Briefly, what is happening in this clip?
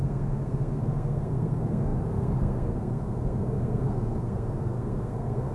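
A car driving on an open road, heard from inside the cabin.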